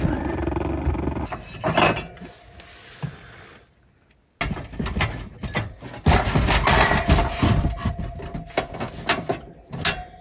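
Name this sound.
handling noise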